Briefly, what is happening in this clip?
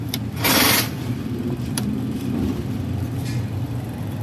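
An idling engine's steady low hum.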